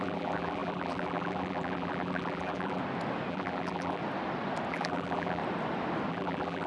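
Steady rushing of river water, as from rapids or a small falls, with a few faint high ticks.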